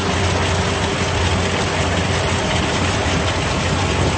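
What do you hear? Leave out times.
Combine harvester's diesel engine running steadily with a low, even hum.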